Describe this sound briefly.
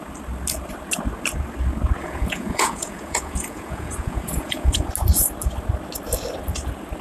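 Eating sounds of a person chewing and slurping chow mein noodles: wet mouth smacks and scattered sharp clicks.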